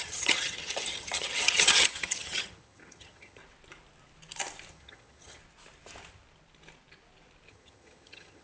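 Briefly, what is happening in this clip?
A person biting and chewing fast food.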